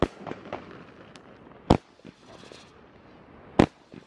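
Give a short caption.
Weco 27 Titans firework cake firing.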